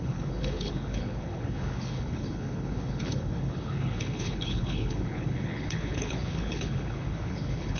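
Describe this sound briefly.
Sharp, irregular clicks and snips of kitchen utensils being worked by hand, about a dozen over the span, over a steady low hum.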